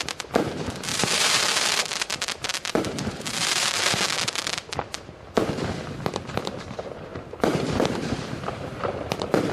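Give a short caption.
A 255-shot compound fireworks cake firing.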